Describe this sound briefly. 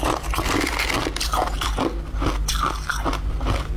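Crushed ice being bitten and chewed, a dense, continuous run of crisp crunches close to the microphone over a steady low hum.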